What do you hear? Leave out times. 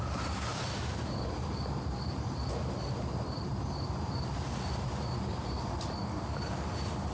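Wood fire burning in a fireplace, with a low rumble and occasional sharp pops and crackles from the logs.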